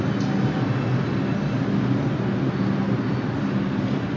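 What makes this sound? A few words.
subway train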